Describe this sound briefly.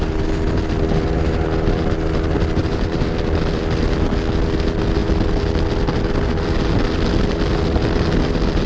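Yamaha NMAX scooter's single-cylinder engine, bored to 195cc, running at steady cruising revs with wind rushing over the microphone.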